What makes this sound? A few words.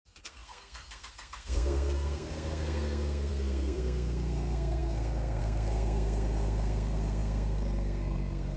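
car engine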